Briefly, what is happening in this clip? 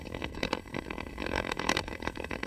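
Passenger train running along the track, heard from inside the carriage: a steady rumble of wheels on rails with continual clicking and rattling.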